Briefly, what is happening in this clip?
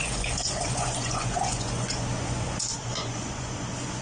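Water poured in a steady stream into a large aluminium cooking pot, splashing onto the meat and broth.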